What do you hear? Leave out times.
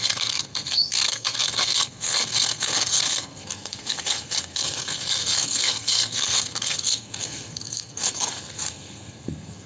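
Dry leaf crackling and rustling in irregular, crackly bursts as a kitten plays with a dry leaf on a stalk held in a person's hand, with short lulls between flurries.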